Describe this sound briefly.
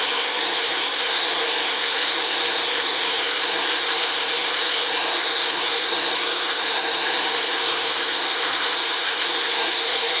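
Toolpost grinder spinning a mounted abrasive wheel while a diamond dresser trues its face, with a vacuum hose drawing off the grit: a steady motor hum with a dense hiss over it.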